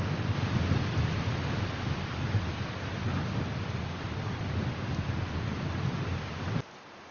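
Strong gusting wind buffeting the microphone, a steady low rumble that cuts off suddenly near the end.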